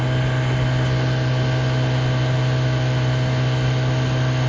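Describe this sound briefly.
Yamaha 25 hp two-cylinder two-stroke outboard running at a steady speed with the boat under way and planing, its note holding constant with no revving.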